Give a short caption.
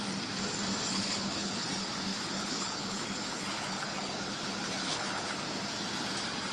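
Freight train of ethanol tank cars rolling through a junction, a steady rumble and rattle of wheels on rail over the diamond crossings.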